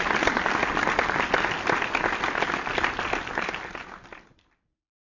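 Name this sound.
applause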